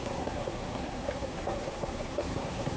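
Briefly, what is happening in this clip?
Underwater sound picked up by a camera submerged in the sea.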